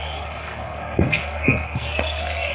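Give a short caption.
Birds chirping faintly in the background, cut by a few sharp knocks.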